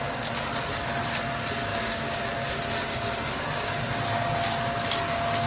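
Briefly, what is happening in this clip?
Toro Ultra electric leaf blower vac running in vacuum mode, its motor and impeller giving a steady high whine.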